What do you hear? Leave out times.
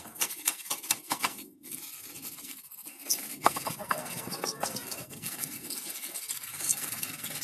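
A hand rubbing wet soapy foam over a motorcycle fender panel.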